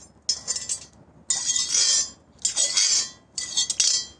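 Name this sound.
skimmer on pot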